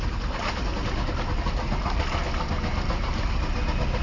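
Motorcycle engine running steadily while riding, under a constant rushing noise of wind and wet road.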